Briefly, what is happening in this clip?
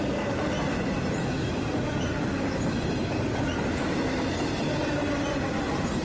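CSX double-stack intermodal freight train's well cars rolling past at speed: a loud, steady rumble and rattle of steel wheels on rail, with faint wavering wheel squeal.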